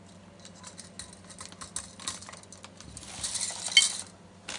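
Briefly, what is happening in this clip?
Light clinks, ticks and rustling from hands working a new plastic tube base onto a 7JP4 picture tube, its fine wire leads pulled through the base's hollow metal pins.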